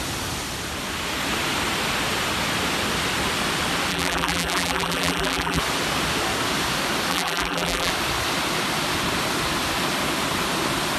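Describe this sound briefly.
Steady rush of water from the Una River's rapids and waterfalls, a dense even hiss with no pitch.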